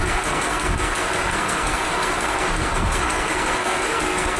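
Chalk scratching against a chalkboard as a word is written out by hand, in an irregular run of short strokes.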